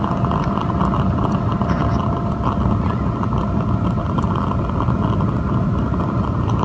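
Tin-can waste-motor-oil gasifier stove burning with a steady rush of flame, air forced in through a hose by a small electric fan, with a thin steady hum over it.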